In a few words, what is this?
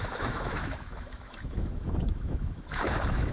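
water splash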